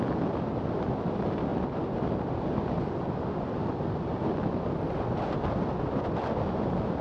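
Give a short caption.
Steady wind noise on the microphone of a camera riding on an open-top Milan Mk4 velomobile at about 60 km/h on asphalt.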